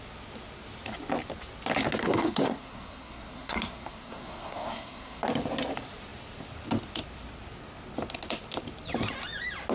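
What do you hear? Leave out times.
Blue crab shells cracking and snapping as the crabs are pulled and cut apart on a plastic cutting board, with knife clicks and taps. Irregular sharp clicks and short crunching bursts.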